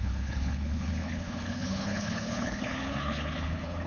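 Porsche 911 Cabriolet's air-cooled flat-six engine pulling away under throttle. A steady low engine note rises in pitch from about one and a half seconds in as the car accelerates.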